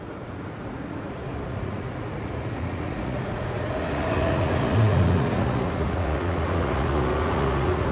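Road traffic: a steady wash of vehicle noise that grows louder over the first half, with a low engine hum strongest around the middle as a heavier vehicle passes close.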